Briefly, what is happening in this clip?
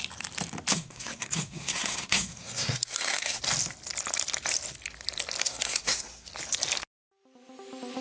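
Clear slime packed with silver beads being pressed and squeezed by hand, giving a dense run of crackles and clicks.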